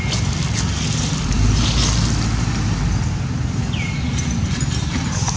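Wind buffeting the microphone: a steady low rumble. Two short high calls that fall in pitch, about four seconds apart, sound over it.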